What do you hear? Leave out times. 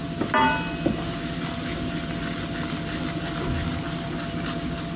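Butter and olive oil frying in a stainless steel pot: a soft sizzle.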